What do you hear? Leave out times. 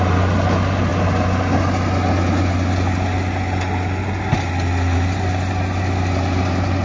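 Heavy diesel construction machinery running steadily: a deep, even engine drone.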